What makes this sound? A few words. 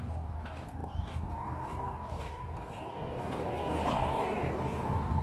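road traffic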